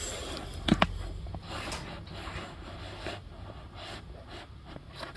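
A phone being handled close to its own microphone: a rustle at the start, two sharp knocks in quick succession a little over half a second in, then faint scattered clicks and rustles.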